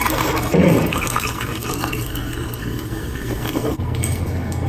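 Schweppes tonic water poured from its bottle into a glass of ice, a steady trickle of liquid that stops about four seconds in. A short knock sounds about a second in, the loudest moment.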